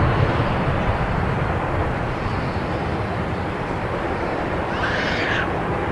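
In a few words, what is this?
jet engine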